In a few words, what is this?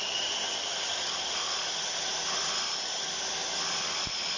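miter saw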